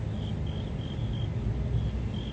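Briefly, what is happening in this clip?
Insect chirping.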